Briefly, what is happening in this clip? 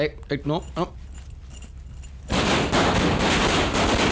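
A toilet flushing.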